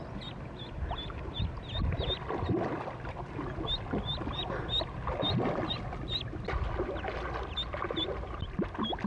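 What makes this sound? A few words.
duckling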